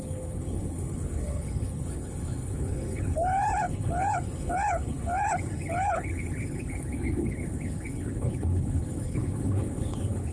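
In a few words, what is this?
animal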